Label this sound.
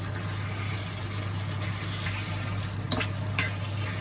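induction hob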